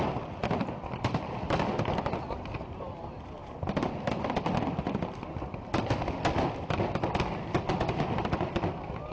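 Aerial fireworks display: a dense, irregular barrage of sharp bangs and crackles over a low rumble, with several reports a second. It thins out briefly about two and a half seconds in, then picks up again.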